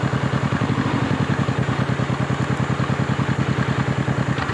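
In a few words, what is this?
engine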